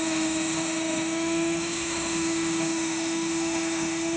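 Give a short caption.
Electric angle grinder motor of a homemade three-wheeled grass cutter running steadily with a high whine as it is pushed through dry grass, its pitch dipping slightly a couple of times.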